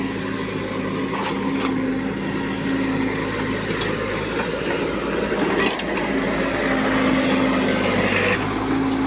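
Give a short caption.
Diesel engines of a Case 770 backhoe loader and a Sonalika tractor, running steadily while the backhoe digs and loads soil.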